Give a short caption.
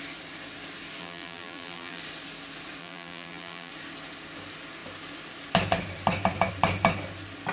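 Potato curry sizzling steadily in a pot on the hob while being stirred with a wooden spoon.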